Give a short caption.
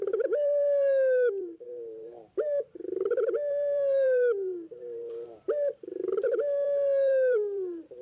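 Puter pelung, a domestic ringneck dove kept for its long coo, cooing over and over.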